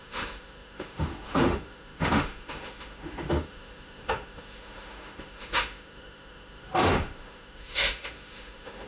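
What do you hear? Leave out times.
A long pine 4x4 post is set down and shifted along a wooden workbench.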